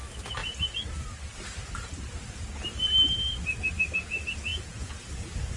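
High whistled notes: a short pair about half a second in, then a long held note, then a quick run of short notes rising slightly in pitch, over a steady low rumble.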